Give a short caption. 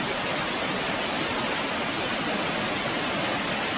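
Large waterfall pouring into its plunge pool: a steady, unbroken rush of falling water and spray.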